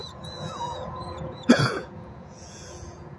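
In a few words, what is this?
cough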